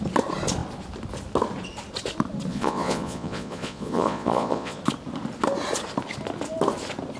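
Tennis rally on a hard court: sharp pops of the ball coming off racket strings and bouncing, a second or so apart, with the player's shoes scuffing and stepping between shots.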